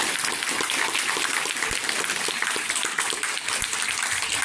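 Audience applauding after a piece: dense, steady clapping from many hands that eases slightly near the end.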